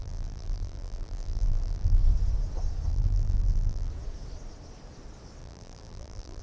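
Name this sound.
wind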